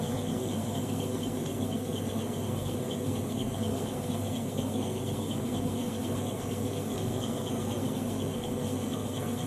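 Steady low hum with a faint even hiss: room tone, with no distinct brush strokes standing out.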